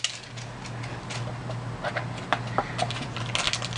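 Light, irregular clicks and crinkles of plastic wrapping and a plastic blind-ball shell being handled and opened by hand, over a steady low hum.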